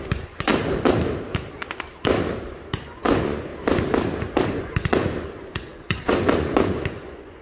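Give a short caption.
Fireworks display.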